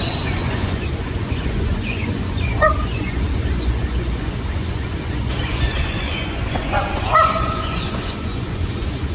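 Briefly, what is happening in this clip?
Geese honking: a few single honks.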